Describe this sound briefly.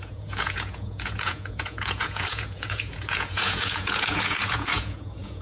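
Parchment paper rustling and crinkling in irregular bursts as it is handled and pressed on the counter.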